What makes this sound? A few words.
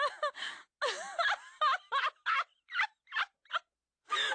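laughter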